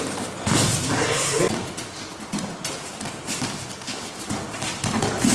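Irregular quick knocks, thuds and scuffs of barefoot partners sparring on mats in a large hall, with voices in the background.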